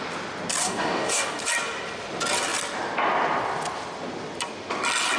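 Bricklaying trowel scraping and tapping against brick and wet mortar in short, irregular strokes, with a few sharp clicks.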